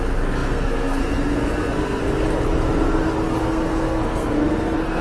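A steady mechanical hum, like a motor or engine running, whose pitch creeps up slightly over a few seconds, over a steady background noise.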